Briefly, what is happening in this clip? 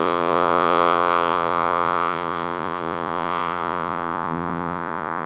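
Jet engines of a narrow-body airliner passing close by.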